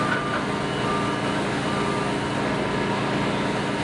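Factory assembly-line ambience: a steady machinery hum with a few faint held tones, from a power-equipment assembly line.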